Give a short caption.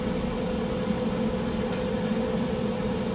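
A steady machine hum with one steady tone and a low drone beneath it, like a running household appliance or fan.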